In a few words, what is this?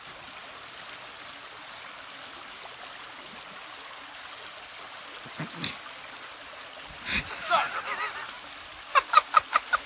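river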